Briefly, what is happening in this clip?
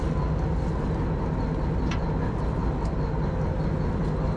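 An engine running steadily at a constant speed, with a few light knocks.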